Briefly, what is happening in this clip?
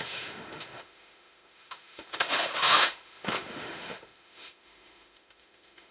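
Hands handling kitchen things while putting toppings on a pizza.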